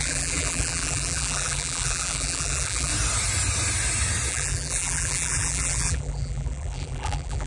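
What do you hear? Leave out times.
Aerosol spray paint can spraying a light touch-up coat.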